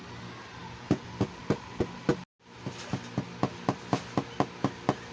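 Fingers tapping on a hard plastic toy carry case, an even run of about three to four taps a second, cut off by a brief silence a little over two seconds in, then carrying on.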